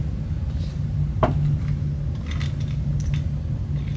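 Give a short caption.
Light clicks and taps of makeup palettes and brushes being handled.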